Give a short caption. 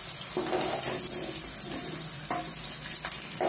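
Hot oil sizzling in a kadai around fried baby potatoes, steady and hissing, while a steel ladle scoops them out, scraping and knocking against the pan several times.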